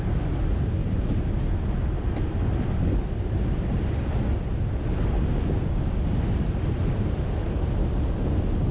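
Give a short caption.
Steady wind buffeting the microphone of a camera on a vehicle driving a dirt road, with the low rumble of the moving vehicle beneath.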